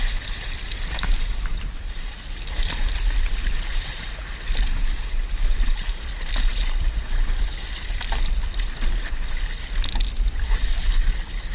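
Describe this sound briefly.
Stand-up paddleboard paddle strokes.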